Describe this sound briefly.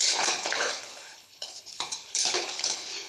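A steel spoon stirring dal in an aluminium pressure cooker, scraping and clinking against the pot's metal sides and bottom in irregular strokes.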